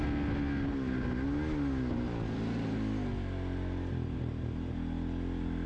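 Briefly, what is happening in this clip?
Bajaj Pulsar NS200's single-cylinder engine pulling under load on an uphill road.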